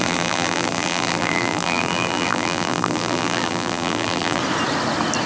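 Steady low outdoor background noise with faint bird chirps, a few about one and a half seconds in and a cluster near the end.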